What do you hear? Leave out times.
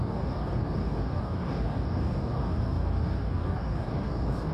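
Steady low rumble of outdoor city background noise with no voices, unchanging throughout, with a faint click or two.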